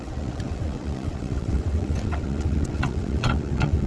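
Isuzu FRR110 truck's diesel engine running steadily at idle. Several light, sharp clicks or knocks come in the second half.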